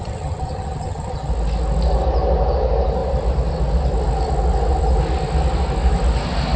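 Two GE C36-7i diesel locomotives working in multiple approach from a distance, their engine rumble growing louder about one and a half seconds in as the train draws nearer. A thin, steady high tone runs above the rumble, breaking off briefly twice.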